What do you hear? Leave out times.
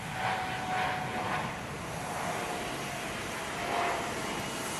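Boeing 747-8's four GEnx-2B turbofan engines at takeoff thrust through the takeoff roll and lift-off.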